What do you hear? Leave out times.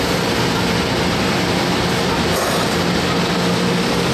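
Metro train standing at an underground platform with its doors open, its equipment giving a steady hum over a constant hiss.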